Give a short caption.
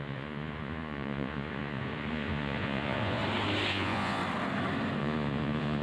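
Motor traffic on the road beside the ditch.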